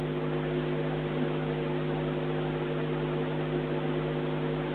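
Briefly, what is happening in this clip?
Steady electrical mains hum: an unchanging buzz of several fixed tones over a faint hiss, with no game sound or crowd audible.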